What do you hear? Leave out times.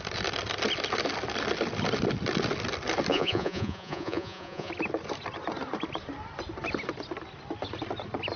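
Ducklings peeping as they peck and dabble at feed on a hard plastic floor.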